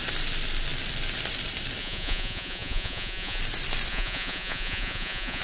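Seasoned pork chops sizzling on a round electric indoor grill: a steady high hiss with scattered small crackles.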